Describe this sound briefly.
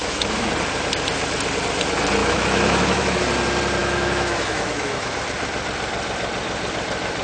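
An engine running steadily under a constant splashing of water as carp thrash in a net.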